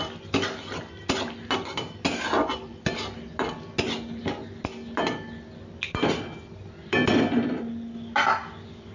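Metal spatula scraping and knocking against an aluminium kadai while stirring bay leaves and whole garam masala in hot oil, with the oil sizzling. The strokes come quick and irregular and die away near the end.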